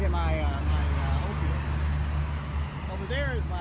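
City street traffic: a steady low engine rumble from nearby vehicles, easing just before the end, with people's voices over it.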